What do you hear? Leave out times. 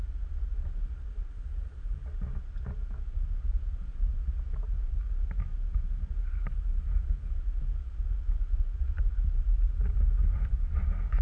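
River water lapping and sloshing against the rocky bank close to the microphone, over a steady low rumble. Scattered knocks and taps run through it.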